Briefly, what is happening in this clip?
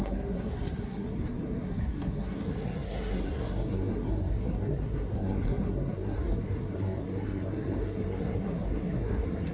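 Car driving at speed on an open highway: a steady low rumble of engine and tyre noise.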